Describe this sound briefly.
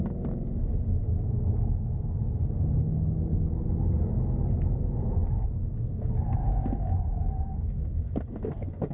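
Ford Mustang GT's 5.0-litre V8 running at steady, moderate revs as the car is driven, heard from inside the cabin.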